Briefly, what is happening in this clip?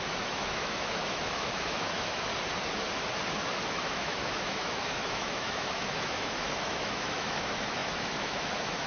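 A small river in full flow, white water rushing over rapids and a small waterfall between boulders: a steady, unbroken rush.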